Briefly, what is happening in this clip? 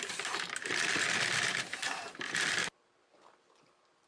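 Plastic needles of an LK150 knitting machine clicking as knitting is hooked onto them by hand with a latch tool.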